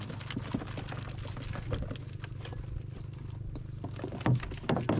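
A small engine running steadily, with irregular knocks and clatter over it and a cluster of louder knocks near the end.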